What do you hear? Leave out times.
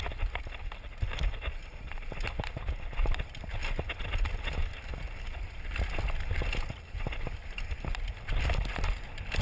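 Mountain bike ridden fast down a dirt forest trail, heard from a chest-mounted camera: a steady rush and rumble of wind on the microphone and tyres on dirt, with frequent sharp knocks and rattles of the bike over bumps.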